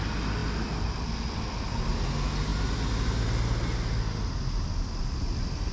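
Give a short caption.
A small car driving slowly past.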